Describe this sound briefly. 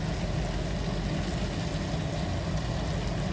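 Pork rib pieces frying in hot oil in a pan, a steady sizzle over a low steady hum.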